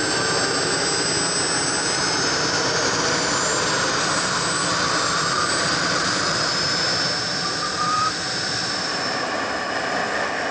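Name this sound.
jet engine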